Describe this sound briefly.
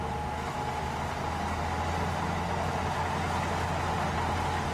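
Heavy diesel earthmoving machinery running steadily at work.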